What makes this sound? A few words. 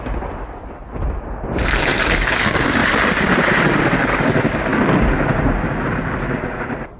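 thunderstorm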